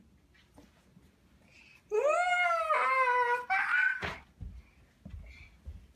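A young child's long, high-pitched squeal about two seconds in, sinking slightly in pitch, followed at once by a shorter, higher squeal.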